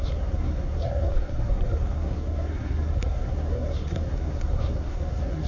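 Steady low hum of a stationary two-car 7800 series electric train at the platform. Birds call over it: a few short, low coos and a high, falling chirp about once a second.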